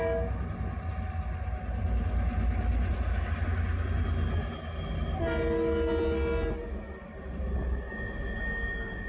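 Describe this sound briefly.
Four TasRail DQ-class diesel locomotives hauling an empty ore train, their engines giving a deep rumble throughout.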